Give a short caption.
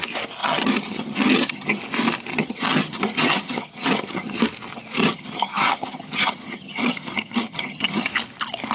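Close-miked crunching and chewing of a meringue cookie with a pretzel pressed onto it, dense crisp crackles throughout.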